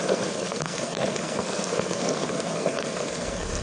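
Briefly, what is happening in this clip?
Rain falling on the water around the canoe, an even hiss with scattered sharp ticks of single drops.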